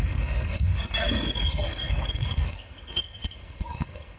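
Uneven low gusts like wind buffeting the microphone, with a few short high bird chirps in the first half and a thin, steady high tone through the middle.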